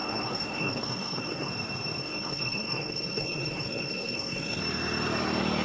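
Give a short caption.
Motorbike traffic passing on a road.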